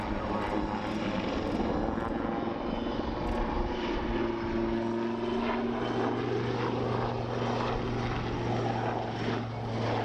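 Army Air Corps Westland Lynx helicopter flying a display pass: main rotor and turbine engines running, with a steady low hum that strengthens about three and a half seconds in.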